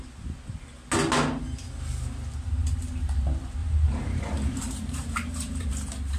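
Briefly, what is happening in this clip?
A plastic basin of whole fish being handled and tossed by hand at a stainless steel sink.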